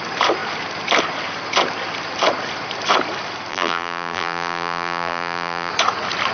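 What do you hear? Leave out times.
Propeller topwater lure (Yara Devassa, 14 cm, 35 g) jerked across the water surface.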